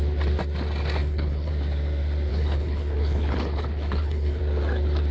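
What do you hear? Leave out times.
Excavator engine running steadily under load while its toothed bucket pries up and breaks a concrete sidewalk slab, with several sharp knocks and cracks of concrete.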